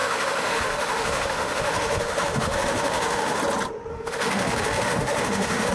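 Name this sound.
wood lathe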